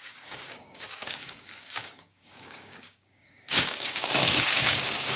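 Sheets of filo pastry and baking paper crinkling and rustling as they are gathered and folded by hand: soft, scattered rustles at first, then a louder, continuous crinkling from a little past the middle.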